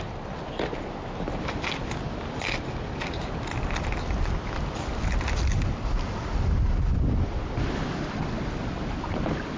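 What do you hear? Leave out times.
Clicks and rattles from a clear plastic tackle box and its lures being handled.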